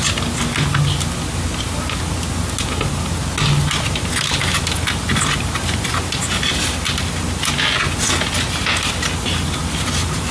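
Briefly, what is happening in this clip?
Scattered small clicks and taps of fingers unplugging cable connectors from a laptop motherboard in its plastic bottom case.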